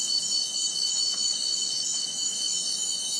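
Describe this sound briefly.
Chorus of night insects: several steady, high-pitched trills layered over one another, each with a fine rapid pulse.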